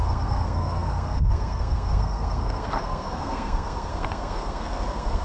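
Steady high-pitched insect trilling from the brush, with one short low thump about a second in and some low rumbling on the microphone near the end.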